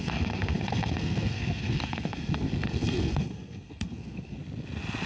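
Aerial fireworks bursting: a quick run of crackling pops in the first second, scattered pops around two seconds in, then a sharp bang about three and a half seconds in and another half a second later, over steady background noise.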